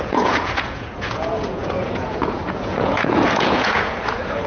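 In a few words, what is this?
tennis rally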